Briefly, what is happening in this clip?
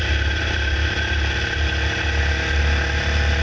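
Onboard sound of a 1200cc Formula Vee's air-cooled VW flat-four engine under full throttle, the revs climbing steadily.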